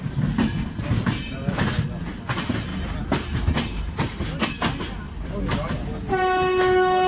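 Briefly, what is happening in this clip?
Mysuru–Chennai Shatabdi Express running at speed, its wheels clattering over rail joints and points in a fast, uneven run of clicks.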